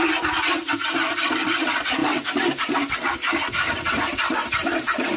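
Hand milking of a cow: streams of milk squirting from the teats into a galvanised metal bucket that already holds foamy milk, in a quick, steady rhythm of squirts.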